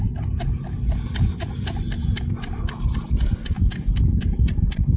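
Rapid, regular ticking, about four to five clicks a second, over a low gusting rumble of wind on the microphone.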